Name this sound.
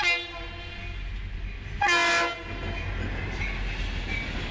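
train horn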